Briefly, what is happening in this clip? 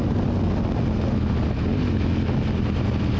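Aprilia Tuono V2 motorcycle engine heard from onboard while riding, with wind noise.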